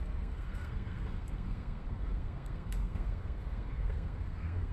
中央公園, Hsinchu City - Walking in the Park
Walking in the Park, traffic sound, birds sound, Childrens play area, Binaural recordings, Sony PCM D100+ Soundman OKM II